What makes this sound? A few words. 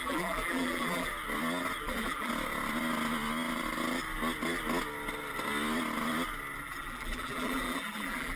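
dirt bike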